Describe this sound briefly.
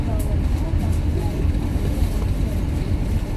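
A ferry's engines running steadily, heard from on board as a deep, even drone with a steady hum above it.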